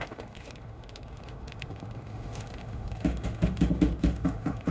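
Small coins clicking against each other as they are handled in the fingers. A quick, even run of light clicks, about four a second, starts about three seconds in.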